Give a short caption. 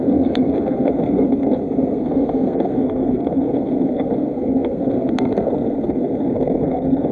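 Steady rushing noise of riding a bicycle: wind and tyre noise on the road, with a few short ticks now and then.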